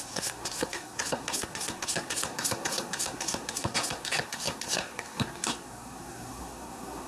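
Tarot deck being shuffled by hand: a rapid run of card flicks, several a second, that stops about four and a half seconds in, followed by one sharper snap.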